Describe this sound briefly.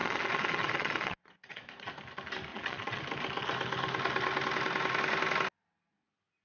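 Sewing machine running steadily and fast, stitching down a folded edge of fabric.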